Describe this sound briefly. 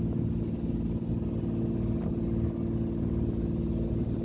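Small passenger boat's engine running steadily at cruising speed, a constant drone, with the rush of water and spray along the hull.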